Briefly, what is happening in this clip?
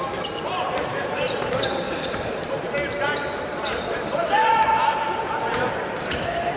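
Basketball being dribbled on a hardwood court, with sneakers squeaking and players' voices in a large hall.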